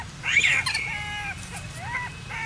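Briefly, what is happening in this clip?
Infant macaque calling.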